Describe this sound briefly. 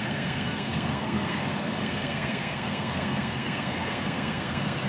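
Twin Williams FJ44 turbofans of a Cessna Citation CJ2+ running at low taxi thrust, a steady high whine over a low rumble as the jet rolls slowly along the runway.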